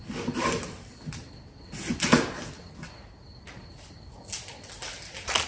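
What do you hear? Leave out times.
Dry, papery onion skins crackling and tearing as they are peeled off small onions with a kitchen knife, in irregular short rustles.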